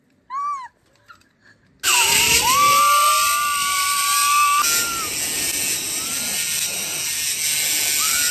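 Zipline trolley pulleys rolling fast along the steel cable, giving a thin steady whine over a loud rushing noise that starts about two seconds in. The whine breaks off, then comes back briefly near the end. A short high chirp sounds about half a second in.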